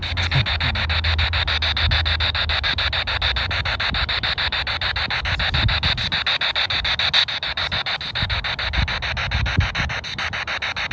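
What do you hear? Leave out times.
Handheld spirit box sweeping through FM radio stations: a continuous rapid, choppy static hiss.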